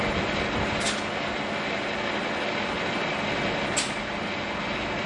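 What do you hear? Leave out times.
Metal lathe running steadily while cutting a steel bar.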